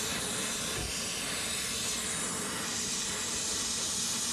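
Brazing torch with a micro rosebud tip burning with a steady hiss, its flame heating a copper discharge-line braze joint to melt it apart.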